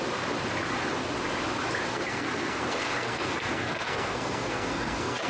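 Plastic filter pipes and suction-cup clips knocking and scraping against aquarium glass as they are positioned, a few short clicks with the sharpest about five seconds in, over steady room noise.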